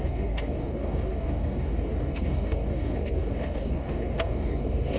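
Steady low rumble of a car's engine heard from inside the cabin, with a few light clicks and rustles.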